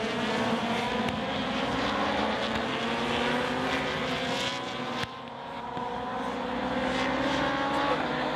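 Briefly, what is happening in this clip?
Several race motorcycles at racing speed, their engines overlapping, each revving up and dropping back as it changes gear.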